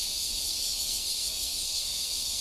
永光里興安宮, Zhongli Dist. - Cicada cry
Next to the temple, Cicada cry, traffic sound, The sound of the distant highway